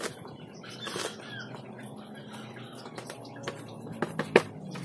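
A few scattered light taps and clicks, the sharpest about four seconds in, over a faint low hum.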